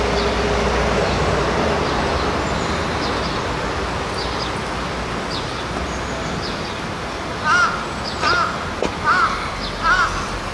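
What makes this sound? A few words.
animal call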